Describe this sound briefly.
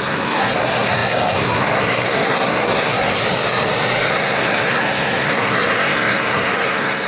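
Gas blowtorch burning with a steady rushing hiss as its flame is played over a wooden beehive box, scorching the wood to clean it.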